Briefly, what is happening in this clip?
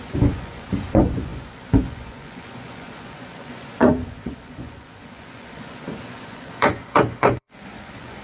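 Heavy wooden floor planks knocking and thudding against each other and the floor frame as they are shifted and set into place, in irregular knocks.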